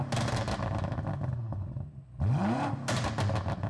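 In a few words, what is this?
car exhaust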